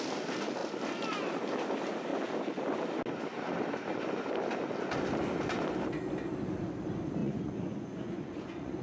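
Heritage train coaches running on the rails: wheels clicking over rail joints with a steady running noise. About halfway through it gives way to a steadier low rumble as the coaches move along the platform, with steam from the locomotive rising at the far end.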